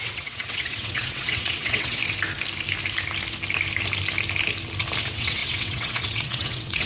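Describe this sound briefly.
Sausages sizzling in hot oil in a frying pan, with scattered crackles and the clicks of a perforated metal skimmer turning them in the pan.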